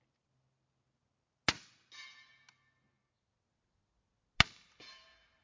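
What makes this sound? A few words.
rifle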